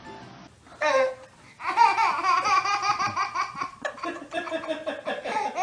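A baby laughing: a short high-pitched burst about half a second in, then a long run of repeated giggles.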